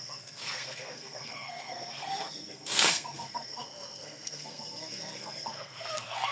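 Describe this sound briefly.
Chickens clucking on and off.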